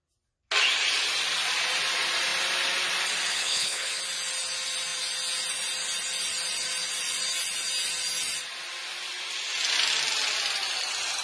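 Handheld electric angle grinder switched on about half a second in and grinding down a dent in a router's base plate, the reference surface the router rests on, to make it flat again. The grinding changes in tone around eight and a half seconds in, grows louder again, and a low rumble comes in near the end.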